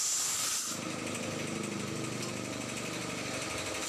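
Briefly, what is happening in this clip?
Air compressor running steadily, feeding compressed air through a hose into a tractor tyre's valve.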